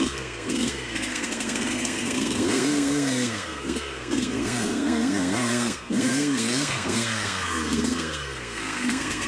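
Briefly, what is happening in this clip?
Yamaha YZ125X two-stroke enduro dirt bike being ridden, its engine revving up and dropping back again and again as the throttle is worked, with occasional knocks.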